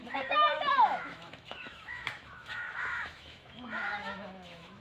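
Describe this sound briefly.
Boys' voices shouting and calling.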